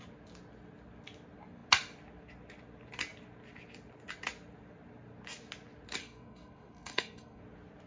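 Kitchen scissors snipping and cracking through cooked king crab leg shell: a run of about eight sharp snips and cracks, the loudest about one and a half seconds in.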